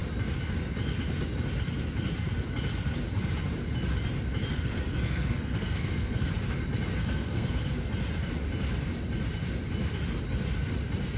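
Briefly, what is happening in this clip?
Empty steel-train freight wagons rolling past on the rail: a steady low rumble with regular clickety-clack of wheels over the track.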